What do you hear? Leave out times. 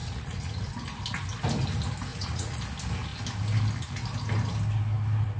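Kitchen tap running a thin stream into a stainless steel sink while dishes are rinsed.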